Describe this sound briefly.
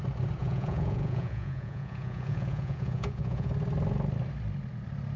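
Honda Civic four-cylinder petrol engine idling roughly and unevenly, misfiring because its damaged cylinder head is losing compression. Three sharp clicks are heard along the way.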